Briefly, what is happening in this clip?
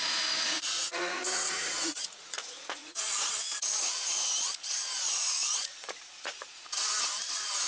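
Cordless drill boring into the particleboard edge of a melamine shelf. First come short bursts of drilling, the motor's whine rising and falling with the trigger.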